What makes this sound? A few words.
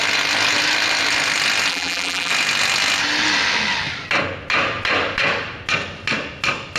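drill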